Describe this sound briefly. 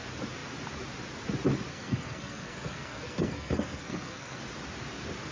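Steady outdoor rushing noise, with a few soft knocks and thuds of things being handled at a camp table.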